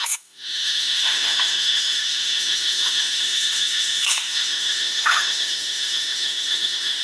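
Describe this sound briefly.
Steady, faint chorus of forest insects chirring.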